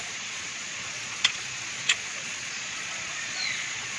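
Steady background hiss broken by two sharp clicks about two-thirds of a second apart, and a faint short high falling chirp near the end.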